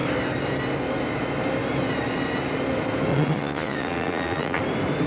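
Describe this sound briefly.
Tugboat's diesel engine running steadily under way, a constant drone heard from inside the wheelhouse.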